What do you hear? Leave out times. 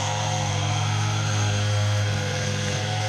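String trimmer engine running under throttle as it cuts grass.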